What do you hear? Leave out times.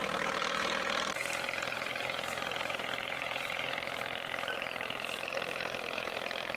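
The English Electric Wren's tiny 3 hp 398cc ABC motorcycle-derived engine running steadily in flight.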